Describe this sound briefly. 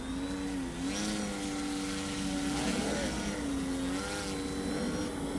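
Foam Big Nasty RC aerobatic plane flying close, its E-flite Power 480 brushless electric motor spinning a 12x6 APC propeller: a steady propeller tone with a higher motor whine, its pitch rising and falling as the plane passes and the throttle changes.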